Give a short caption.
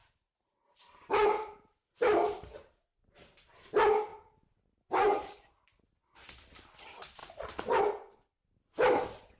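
Bullmastiff barking in play.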